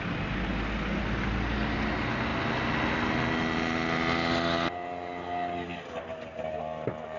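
A car engine running and rising steadily in pitch as it accelerates, then cut off suddenly about four and a half seconds in, leaving a quieter steady engine hum.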